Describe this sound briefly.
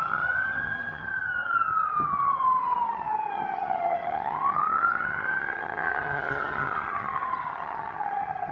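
Siren of a MAN TGM 13.290 fire engine wailing on an emergency run.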